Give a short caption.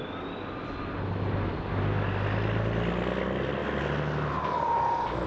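Volvo FH16 520 truck's 16-litre straight-six on an open exhaust pipe, pulling away and driving up close.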